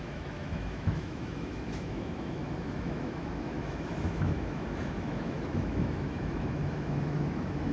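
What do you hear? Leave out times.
Moscow metro train heard from inside the car, its running rumble growing steadily louder as it picks up speed after leaving the station.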